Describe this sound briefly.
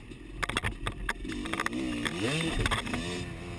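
Dirt bike engine being ridden hard on a motocross track, its pitch rising and falling again and again with throttle and gear changes.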